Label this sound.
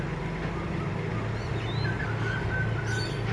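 garbage truck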